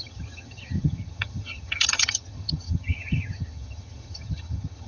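Low, irregular bumping of a hand and wind on a phone's microphone, with a short rattle of sharp clicks about two seconds in.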